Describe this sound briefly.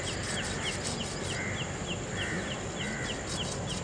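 A knife scraping the scales off a rohu fish, in rapid, repeated rasping strokes.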